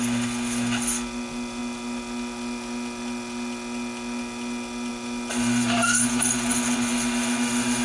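Taig micro lathe running with a steady motor hum while the tool turns 304 stainless steel, throwing stringy chips. The cutting hiss drops out about a second in and comes back about five and a half seconds in, briefly louder as the tool bites again.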